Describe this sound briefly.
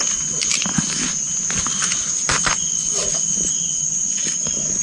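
A steady, high-pitched chorus of crickets, with intermittent rustling and scraping of dry leaf litter and soil as gloved hands dig around mushrooms with a small blade.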